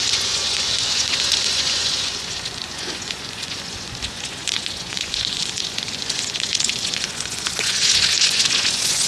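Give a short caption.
Meat, potatoes and eggs sizzling in a frying pan over a wood fire, a steady hiss that swells and eases, with scattered sharp pops.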